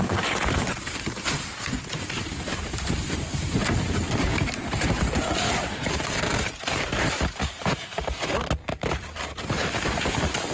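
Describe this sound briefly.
Snowshoe footsteps crunching in snow, with cut firewood logs knocking together as they are stacked onto a sled: an uneven run of crunches and wooden knocks.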